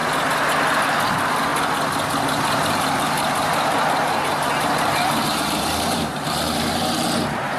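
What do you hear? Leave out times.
Hot rod engines running and pulling away, with other road traffic passing. First it is a black 1930s-style coupe with an exposed multi-carburetor V8.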